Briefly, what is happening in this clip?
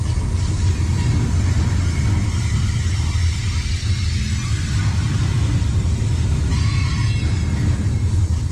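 Freight train of tank cars rolling past at close range: a continuous loud rumble and rattle of steel wheels on the rails.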